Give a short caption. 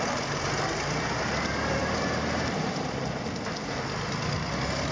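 Deutz D8006 four-wheel-drive tractor's air-cooled six-cylinder diesel running steadily as the tractor pulls away and drives off.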